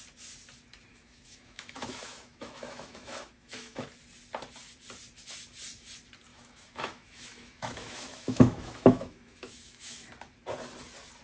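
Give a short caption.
Gloved hands rubbing a dry salt cure into a slab of raw pork belly in a plastic container: soft, irregular scraping and rustling.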